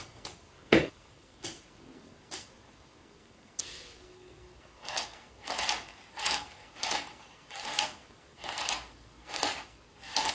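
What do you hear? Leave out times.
Small aluminium and steel parts of a miniature solenoid engine clicking and tapping as they are handled and fitted together. A few scattered sharp clicks come first.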